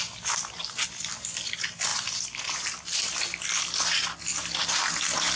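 Footsteps crunching and rustling through dry fallen leaves: irregular crackles that get denser and louder in the second half.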